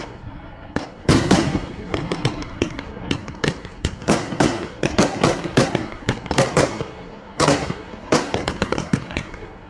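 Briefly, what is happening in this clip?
Svea Trippel Decker compound firework cake firing a rapid, continuous barrage.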